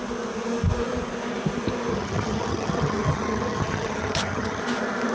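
Honeybees buzzing over the open frames of a hive, a steady hum, with a few faint clicks.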